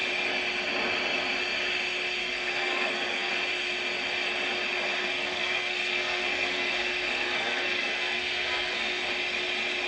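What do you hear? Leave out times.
DC TIG welding arc burning steadily as a bead is run along a metal joint, a constant buzzing hiss over a steady hum.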